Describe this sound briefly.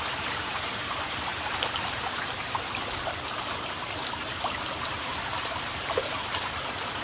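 Small rocky creek babbling steadily as shallow water runs over and between stones.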